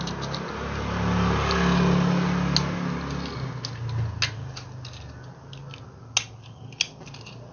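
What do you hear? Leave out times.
Diecast toy cars being handled and set down on a hard stone floor.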